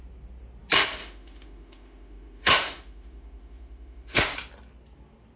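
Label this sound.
air rifle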